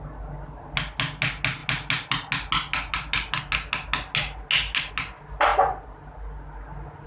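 A paint-loaded dabbing tool tapped quickly and repeatedly against a wood panel, about five taps a second for some four seconds, then one short scrape. Crickets chirp faintly throughout.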